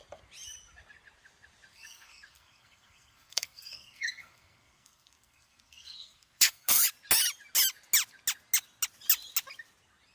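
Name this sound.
galah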